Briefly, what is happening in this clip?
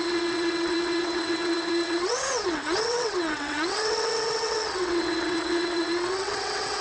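Electric motor and propeller of an RC plane whining, the pitch rising and falling with the throttle.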